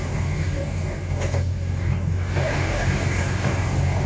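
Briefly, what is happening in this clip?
A truck's diesel engine running in a steady low drone, heard from inside the cab while driving, with a few faint knocks and rattles.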